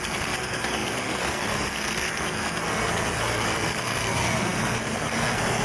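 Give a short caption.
A vehicle engine running steadily.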